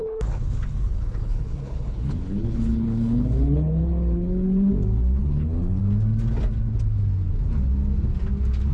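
Nissan 350Z's V6 engine revving hard, its pitch climbing and dropping several times over a steady low rumble.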